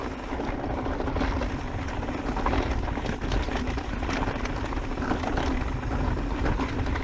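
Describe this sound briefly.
Wind buffeting the camera microphone over the steady rumble of an Orbea Wild FS electric mountain bike's tyres rolling over rocky dirt trail. Occasional knocks and rattles come from the bike bouncing over stones.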